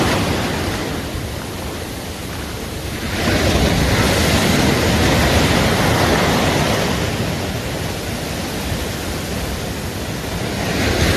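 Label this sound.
ocean waves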